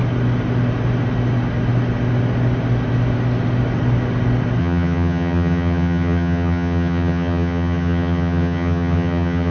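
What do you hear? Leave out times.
A steady low mechanical hum with an even hiss over it, unchanging in pitch and loudness throughout.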